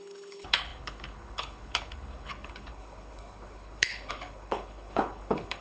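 Irregular sharp clicks and snaps of side cutters and red power cable being handled and cut, the loudest snap about three and a half seconds in.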